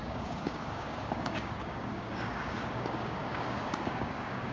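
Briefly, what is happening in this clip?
Tennis balls struck by a racket and bouncing on an outdoor hard court.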